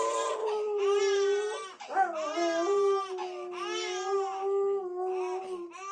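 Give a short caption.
Old English Sheepdog howling along with a crying baby.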